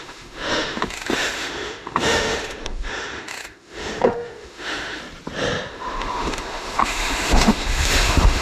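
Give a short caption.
Mountain bike clattering down a rooty dirt trail: tyres over roots and loose ground, with rattling and sharp knocks from the chain and frame.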